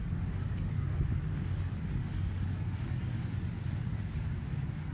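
Daihatsu Taft GT diesel engine running steadily with an even low rumble, with a short knock about a second in.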